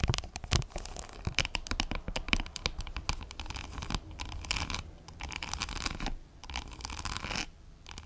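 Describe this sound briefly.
Long fingernails rapidly tapping and scratching across the surface of dark chocolate bars, right at the microphone. The strokes come in quick flurries broken by a few brief pauses.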